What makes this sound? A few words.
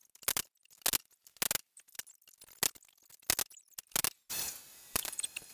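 nail gun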